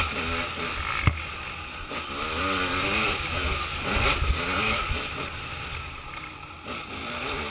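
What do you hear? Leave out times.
Dirt bike engine on a trail ride, its revs rising and falling several times as the rider gets on and off the throttle, with wind rumbling on the camera microphone.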